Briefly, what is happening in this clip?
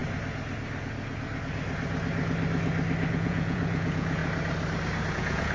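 Compact tractor engine running steadily.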